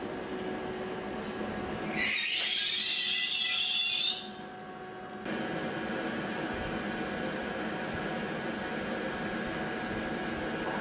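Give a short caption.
Trenitalia Blues hybrid regional train running along the platform with a steady hum.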